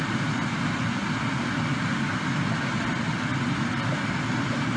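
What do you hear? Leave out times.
Steady frying noise from a pan of pancit canton noodles and vegetables being stir-fried and tossed with a wooden spatula, with a faint click or two.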